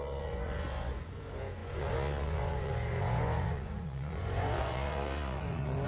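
Polaris RZR XP 1000 side-by-side's twin-cylinder engine revving hard under load, its pitch rising and falling repeatedly as it spins its wheels towing a snowmobile up a dirt pile.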